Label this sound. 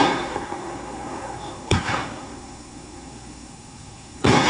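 fireworks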